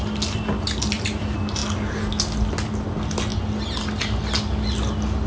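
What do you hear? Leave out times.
Close-up eating sounds of steamed pork momos being chewed.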